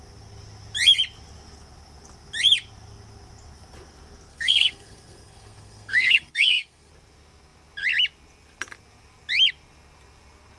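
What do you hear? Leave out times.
Pet cockatiels giving their loud contact call over and over.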